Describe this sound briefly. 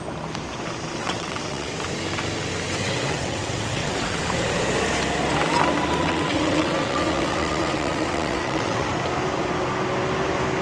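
City street traffic noise.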